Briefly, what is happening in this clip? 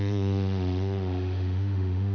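Off-road side-by-side vehicle's engine running steadily.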